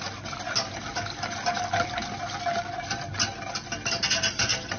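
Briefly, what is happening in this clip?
Wire balloon whisk beating milk, sugar, starch and flour for a pudding base in a metal saucepan: a rapid, continuous clicking and scraping of the wires against the pot and through the liquid.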